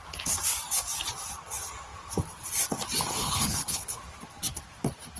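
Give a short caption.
Paper being scratched and rubbed in many irregular short strokes, as with a pencil working over a drawing or sheets of drawing paper being handled.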